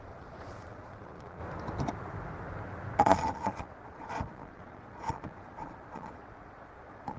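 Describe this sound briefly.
Irregular clusters of sharp clicks, rattles and scrapes.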